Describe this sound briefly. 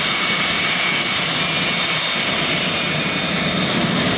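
Twin General Electric F404 turbofans of a CF-18 Hornet running at taxi power as the jet taxis past: a steady high turbine whine over jet rumble.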